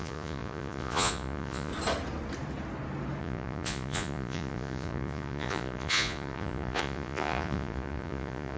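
Irregular knocks and clacks of hard parts and tools being handled during split air-conditioner installation work, about seven over several seconds, over a steady low hum.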